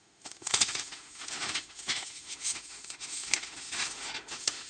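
Thin plastic protective sleeve crinkling and rustling as it is pulled off a new smartphone, with a few sharp clicks among the rustle.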